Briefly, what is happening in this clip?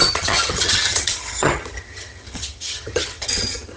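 A folding 1940s highchair with a tubular metal frame being folded up and handled: a string of metallic knocks, clanks and rattles as the seat and tray swing down against the legs.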